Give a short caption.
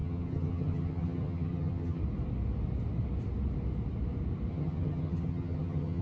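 Cabin noise inside an Airbus A319 descending on approach: a steady deep rumble of engines and airflow with a faint steady hum above it.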